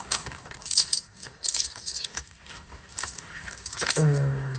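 Coins clinking and jingling as loose change is handled and sorted, in a run of small metallic clicks. A short hum, like a voice, rises over them a little after four seconds.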